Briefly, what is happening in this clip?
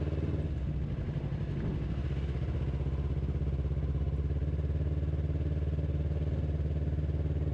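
Sport motorcycle's engine running at low, steady revs while the bike is ridden slowly.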